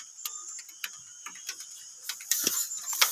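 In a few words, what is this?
insects and campfire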